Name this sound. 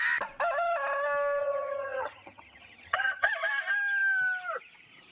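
rooster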